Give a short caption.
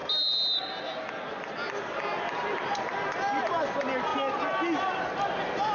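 Busy arena crowd at a wrestling meet: many voices shouting and talking over one another.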